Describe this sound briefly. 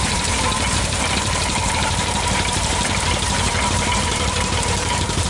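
Ivel Agricultural Motor's twin-cylinder petrol engine running steadily under load as the tractor pulls a binder through oats, with a fast even beat and a steady high whine over it.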